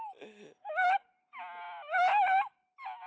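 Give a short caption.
Beagle puppy baying and yelping loudly in a string of about five high-pitched calls close to the microphone, some rising and some falling in pitch, with short gaps between them. These are the excited cries of a puppy that wants to get to the other dogs and play, as the owner reads them.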